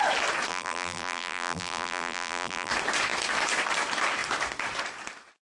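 Crowd applause with a brief cheer at the start, a dense patter of clapping that fades out about five seconds in.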